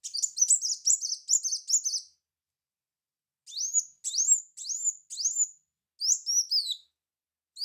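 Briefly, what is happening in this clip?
Ruby-cheeked sunbird (kolibri muncang) singing.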